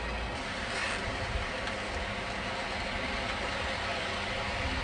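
Hornby model steam locomotive hauling a rake of Bachmann coaches past at close range: a steady running noise from the loco's electric motor and the coach wheels on the track.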